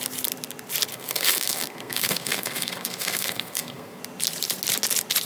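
Clear plastic sticker packets crinkling and rustling in irregular crackles as they are handled and shuffled, with a short lull about three and a half seconds in.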